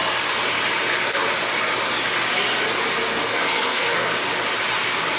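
Steady hiss of background noise, with one faint click about a second in.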